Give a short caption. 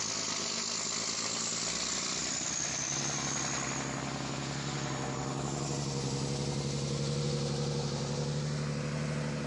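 Heavy diesel engines of a dump truck and a wheel loader running, their speed rising and falling several times.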